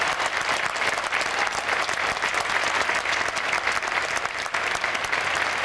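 Large crowd applauding, many hands clapping at once in a dense, steady patter.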